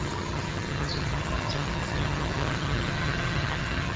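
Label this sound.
vehicle engine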